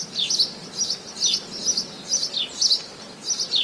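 Small songbirds chirping: a quick run of short high chirps several times a second, with a falling note about once a second.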